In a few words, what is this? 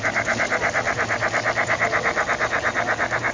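model train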